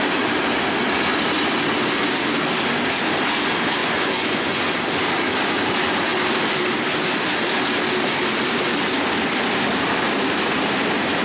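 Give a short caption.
Freight cars rolling past at close range: a steady rumble of steel wheels on rail with repeated clicking over the rail joints.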